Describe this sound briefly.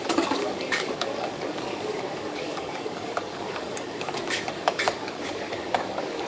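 Metal spoon stirring and breaking up dark jelly cubes in a plastic cup, with irregular clicks and taps of the spoon against the cup, over steady background noise.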